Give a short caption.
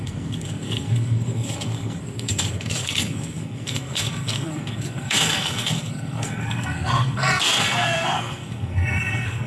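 A sickle hacking and rustling among stiff pineapple leaves while a pineapple is cut from the plant, with two sharp cracks.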